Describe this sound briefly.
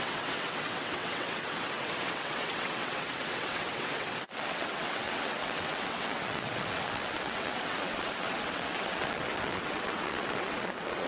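Mountain stream cascading over rocks: a loud, steady rush of water.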